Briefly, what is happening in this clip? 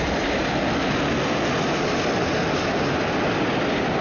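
Cessna 414's twin piston engines and propellers running as it lands and rolls out, their tones sliding down in pitch.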